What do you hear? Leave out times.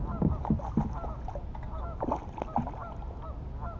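Geese honking over and over, short calls one after another. Over them come a few sudden splashes and knocks.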